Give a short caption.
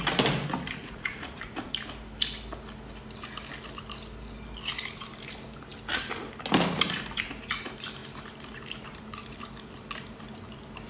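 Wet sucking, slurping and clicking mouth sounds of someone eating small snails straight off a skewer. A run of small clicks goes through the whole stretch.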